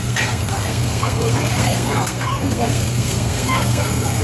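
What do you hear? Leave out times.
Fried rice sizzling on a steel teppanyaki griddle while a hibachi chef scrapes and chops it with a metal spatula, with a few sharp taps of the spatula on the steel. Voices chatter and a low hum runs steadily beneath.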